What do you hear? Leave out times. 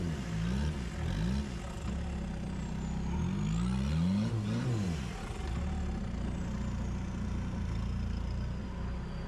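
Off-road 4x4's engine revving up and down in quick repeated blips as it works through loose dirt with the wheels spinning and throwing earth.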